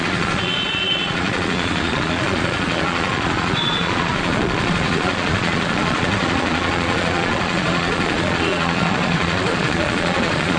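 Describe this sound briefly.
Steady hiss of falling rain mixed with street traffic of motorbikes and small vehicles on a wet road, with short high horn beeps a few times.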